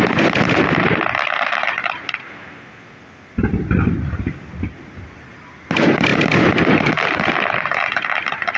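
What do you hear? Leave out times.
Aerial fireworks shells bursting.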